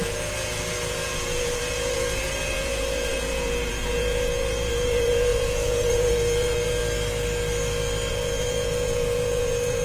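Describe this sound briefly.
Lexus GS F's 5.0-litre V8 idling through an aftermarket cat-back exhaust: a steady low rumble.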